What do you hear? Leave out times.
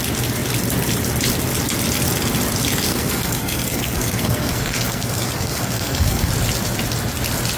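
Moderate rain falling steadily, with many single drops ticking sharply on nearby surfaces.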